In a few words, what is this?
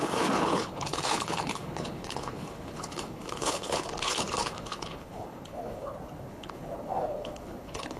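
plastic bag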